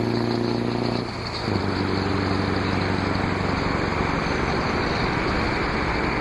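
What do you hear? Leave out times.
Scania 143M 500's V8 diesel running steadily under load at motorway speed: a deep, even drone over wind and road noise.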